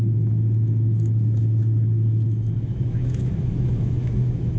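Cabin noise of a Boeing 777-300ER taxiing: a steady low hum and rumble from its GE90 engines at idle, heard through the cabin.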